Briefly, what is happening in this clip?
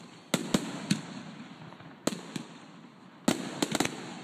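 Fireworks display.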